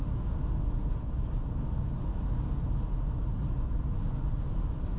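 Steady low rumble of tyres on asphalt, engine and wind from a car driving along at speed, heard from inside the cabin, with a faint steady whine.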